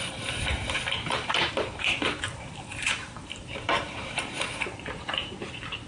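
A person chewing food, mouth sounds as an irregular run of soft clicks and smacks, thickest in the first two seconds or so and sparser toward the end.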